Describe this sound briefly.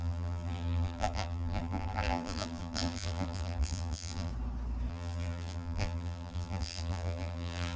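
Irregular sharp clicks and small knocks of hand tools and parts being handled on a BMW B58 engine during a spark plug change, over a steady low hum.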